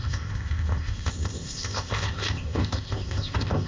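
Scattered, irregular clicks and ticks from a spinning rod and reel being handled and worked, with faint high bird chirps.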